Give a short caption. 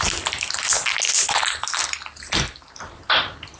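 Hands kneading, pressing and stretching a large mass of glossy slime: wet crackling, popping and squishing in irregular runs, with short pauses between.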